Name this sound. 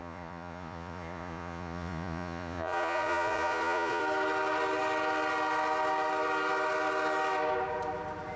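freight train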